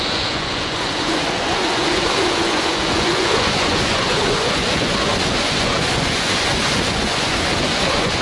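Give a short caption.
Steady wind rushing over the microphone while riding an electric scooter at about 45 km/h, with road and tyre noise underneath.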